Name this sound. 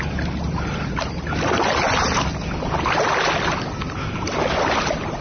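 footsteps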